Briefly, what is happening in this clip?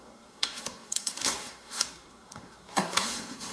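A knife cutting through the packing tape on a cardboard box: a few light clicks and scratches.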